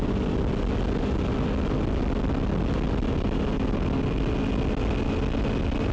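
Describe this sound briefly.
Motorcycle engine running steadily at cruising speed, its pitch creeping up slightly over the stretch, over a heavy low wind rumble on the microphone.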